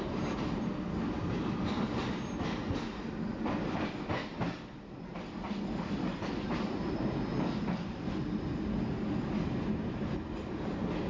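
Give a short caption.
Electric suburban train running along the line, heard from inside: a steady rumble of wheels on rail with clickety-clack over the rail joints and short spells of clatter a few times.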